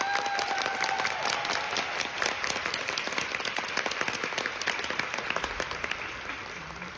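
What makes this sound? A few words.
audience applause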